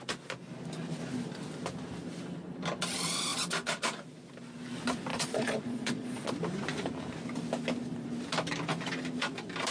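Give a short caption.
Irregular clicks and knocks of plastic body panels and parts being handled and fitted on a small step-through motorcycle.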